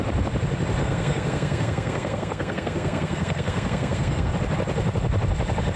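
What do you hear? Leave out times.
Boeing CH-47 Chinook tandem-rotor helicopter hovering with an external sling load: steady rotor noise and the whine of its twin turboshaft engines, with a thin high-pitched whine on top.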